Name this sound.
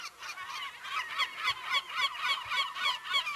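bird flock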